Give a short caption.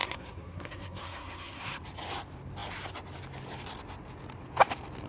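A white clamshell to-go box with a plastic bag inside being handled and pressed by hand: irregular crinkling, crackling and scraping.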